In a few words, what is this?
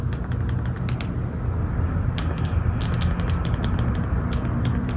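remote control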